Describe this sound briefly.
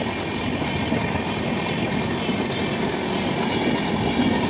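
Indian Railways express train's passenger coaches rolling past at speed: a steady rumble of wheels on the rails, with scattered sharp clicks of the wheels over the track.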